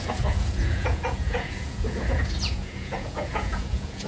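Chickens clucking: short, scattered clucks and a few quick chirps over a low rumble.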